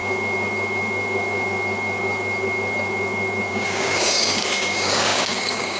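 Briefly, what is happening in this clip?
Electric pottery wheel running.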